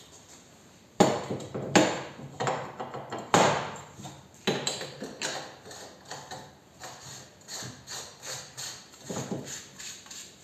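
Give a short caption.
Metal knocks and clanks from a drained shock absorber strut being reassembled and worked in a bench vise.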